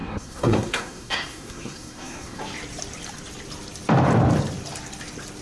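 A front door handled with a few knocks and clicks about half a second in, then shutting with a heavy thud about three and a half seconds in, over a steady wash of running tap water from a kitchen.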